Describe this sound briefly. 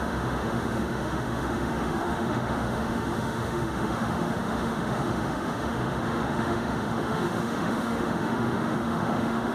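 Steady rushing noise with a steady engine hum underneath, from firefighters hosing down a burning car.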